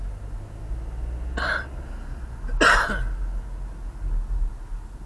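Low, steady engine and road rumble inside a car's cabin as it gathers speed, broken by two short throat sounds about a second apart near the middle, the second dropping in pitch.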